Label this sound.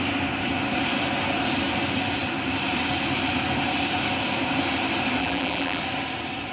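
running water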